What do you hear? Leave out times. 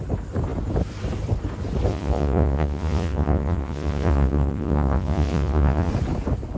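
Wind buffeting the microphone over the rush of water churning past a small outboard boat under way, the sound of trolling in open sea.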